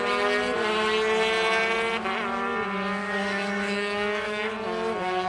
briish superbikes 2006 ... 125 qualifying ... one point stereo mic to mini disk ... date correct ... time not ...